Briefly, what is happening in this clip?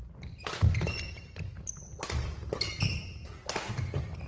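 Badminton doubles rally: sharp racket hits on the shuttlecock and players' footfalls on a wooden court floor, echoing in a large hall. The hits come in quick irregular runs, with two short lulls between rallies.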